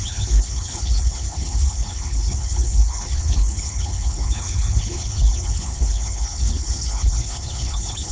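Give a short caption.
A steady, high-pitched insect chorus.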